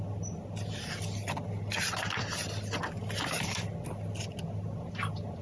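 Photobook pages being turned by hand: paper rustling and sliding, with two louder swishes about two and three and a half seconds in, over a low steady hum.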